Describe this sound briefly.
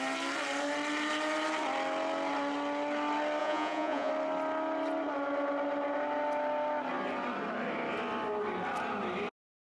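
Drag-racing motorcycle engines held at a steady high rev.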